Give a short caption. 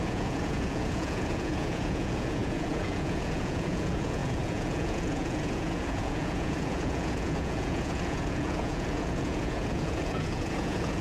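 British Rail Class 31 diesel locomotive 31601 hauling a train, heard from the coach right behind it: a steady engine drone mixed with the rumble and clatter of wheels running on the rails.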